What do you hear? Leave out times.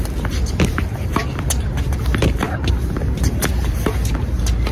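Tennis balls being struck with rackets and bouncing on a hard court during a ball-feeding drill.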